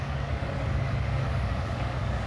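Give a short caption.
Heavy diesel engines running, from construction machinery and road vehicles, with scattered sharp knocks.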